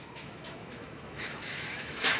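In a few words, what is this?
rooster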